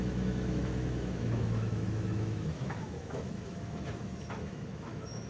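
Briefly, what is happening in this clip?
Inside a MAZ-105 city bus under way: the diesel engine runs steadily under the rumble of the cabin.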